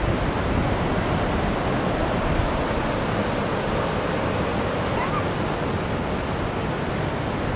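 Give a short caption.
Steady rushing of a flowing mountain river.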